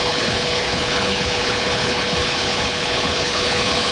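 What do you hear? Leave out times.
Lamborghini Gallardo LP570-4 Superleggera's V10 engine idling, a steady sound with no revs.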